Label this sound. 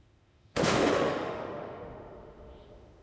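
rifle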